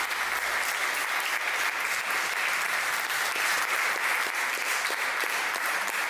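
Audience applauding: many hands clapping steadily throughout.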